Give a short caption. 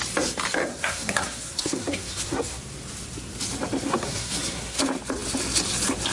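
Irregular clinks, knocks and scrapes of gloved hands working on metal parts around the fuel filter in the John Deere 5075E tractor's engine bay, over a steady low hum.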